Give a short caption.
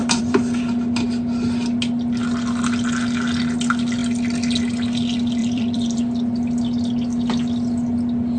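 Hot bone broth being ladled and poured through a metal mesh strainer: a few spells of pouring and splashing liquid, with sharp clinks of metal utensils, over a steady low hum.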